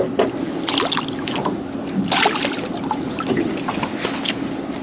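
A hooked yellowfin bream splashing at the water's surface beside a boat as it is played in and swung out of the water, with scattered short splashes and clicks, the loudest about two and a half seconds in.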